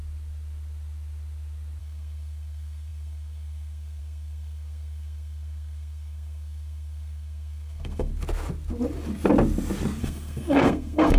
Sound effects > Animals
Cat-flap 4
Subject : Date YMD : 2025 September 04 Location : Gergueil 21410 Bourgogne-Franche-Comté Côte-d'Or France. Hardware : DJI Mic 3 TX. Onboard recorder "Original" / raw mode. Weather : Processing : Trimmed and normalised in Audacity.
cat, cat-flap, 21410, door, France, pet-door, omni